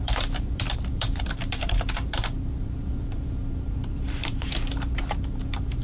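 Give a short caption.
Typing on a computer keyboard: five runs of quick keystrokes with short pauses between them, over a steady low hum.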